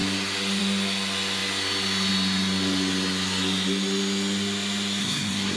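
Electric car polisher running at speed six, its foam pad working polish into a car door's paint: a steady motor hum that wavers slightly in pitch a couple of times.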